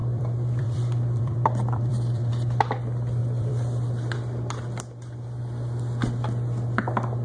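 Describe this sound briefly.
A dachshund moving about inside a maze of cardboard boxes, with scattered knocks and scratchy rustles of cardboard as it hunts for carrot pieces. A steady low hum runs under it.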